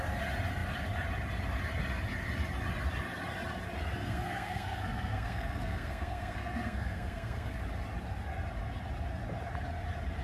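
Coaches of a steam-hauled passenger train rolling past on the rails: a steady rumble of wheels on track that slowly fades as the train draws away.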